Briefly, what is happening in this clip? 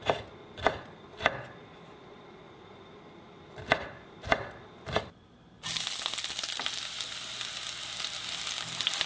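Kitchen knife chopping chonggak kimchi radish on a wooden cutting board.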